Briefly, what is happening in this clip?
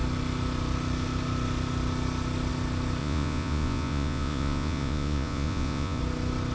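An engine running steadily at constant speed, with a fast, even pulsing low hum that does not change throughout.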